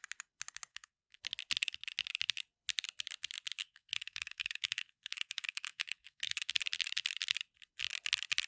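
Vega mechanical keyboard by ai03 with stock SWK Neon switches, a polycarbonate plate, no foam and GMK keycaps, being typed on: a few separate keystrokes at first, then fast typing in runs of about a second with short pauses between them.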